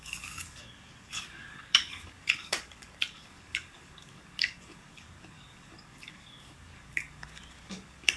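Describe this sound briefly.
Someone chewing crisp belimbing buluh (bilimbi) fruit.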